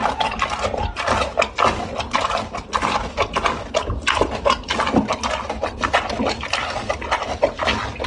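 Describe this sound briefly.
A pig chewing watermelon with rapid, wet crunching and smacking.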